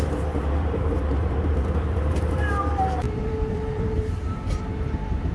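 Steady low drone of a jet airliner's cabin in flight, with a domestic cat meowing once, briefly and falling in pitch, about two and a half seconds in.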